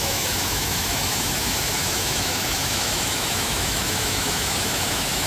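Waterfall rushing: a steady, loud wash of falling water that cuts off abruptly near the end.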